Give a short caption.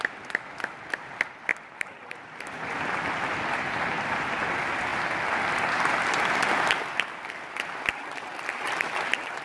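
Large arena crowd applauding.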